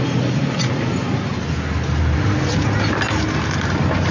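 Street ambience: a steady low traffic rumble with a few short clicks and taps from the stall.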